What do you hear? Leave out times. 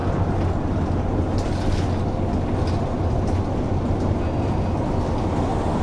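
Simulated Dennis Dart single-deck bus with Plaxton Pointer body, heard from inside while driving: a steady low engine drone over road noise, with occasional short clicks and rattles.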